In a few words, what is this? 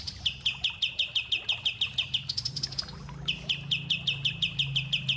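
songbird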